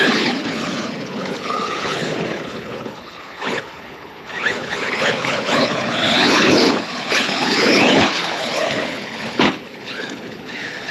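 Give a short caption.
Traxxas X-Maxx electric RC monster trucks driving, their brushless motors whining up and down in pitch with the throttle.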